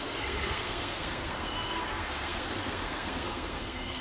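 KONE MonoSpace elevator car with its doors closing, over a steady low rumble. A short high beep sounds about two seconds in.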